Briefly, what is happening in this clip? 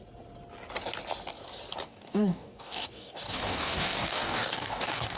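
Close-up chewing and lip-smacking on a burger, with its paper wrapper crinkling and rustling in bursts.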